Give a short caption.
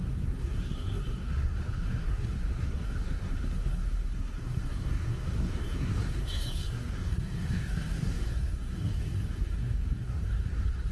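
Street traffic in heavy rain: a steady low rumble of vehicle engines with rain hiss over it. A few brief higher-pitched sounds come through now and then.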